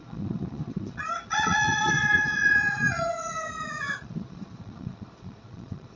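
A rooster crowing once, about three seconds long: a short opening note, then a long held note that steps down in pitch for its last second. Low rustling noise runs underneath.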